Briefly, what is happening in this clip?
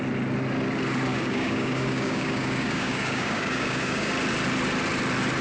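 1989 Murray rear-engine riding mower running steadily while bagging leaves, its engine and deck loud and even throughout.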